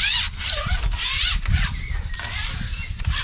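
Carbon fishing pole rubbing and scraping as it is slid by hand: a run of short scrapes, about two a second.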